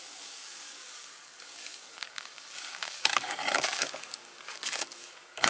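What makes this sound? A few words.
spoon and bowl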